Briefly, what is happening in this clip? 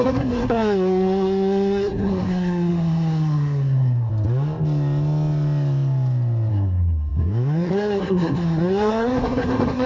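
Toyota AE86 Trueno's engine heard from inside the cabin, revving up and down repeatedly under hard track driving.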